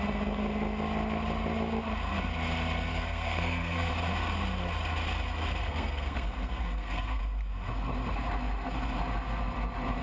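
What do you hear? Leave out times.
Open-cockpit race car's engine heard from the driver's seat, its pitch climbing and dropping again and again as it accelerates, shifts and slows for corners, over a heavy steady low rumble of wind and road.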